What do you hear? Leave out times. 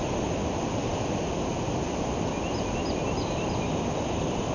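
Ocean surf breaking and washing on a beach, a steady, unbroken rush of noise. Three short runs of quick high chirps cut through it.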